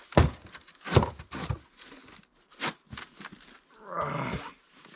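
Plastic water jugs, frozen solid, knocking and thudding in a plastic milk crate as it is tipped and set back down on a wooden table, several sharp knocks in the first three seconds. A brief grunt of effort about four seconds in.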